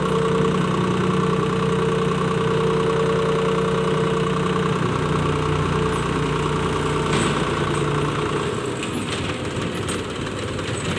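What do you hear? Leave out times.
Sonalika DI 35 tractor's diesel engine running under load as its hydraulics tip a loaded soil trailer.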